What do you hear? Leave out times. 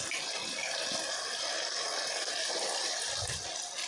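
Cornflour slurry poured from a small steel bowl into a pan of simmering sauce.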